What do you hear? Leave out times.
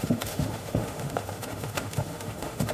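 A silicone whisk beating a runny egg, sugar and oil mixture in a ceramic bowl: stretches of quick wet swishing, with sharp taps and clicks of the whisk against the bowl, broken by short pauses.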